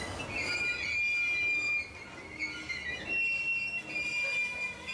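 Loaded covered hopper cars of a limestone train rolling past, their steel wheels squealing in several high, shifting tones over the steady rumble of the cars.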